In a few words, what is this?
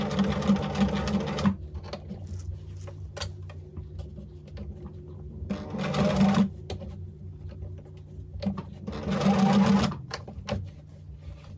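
sewing machine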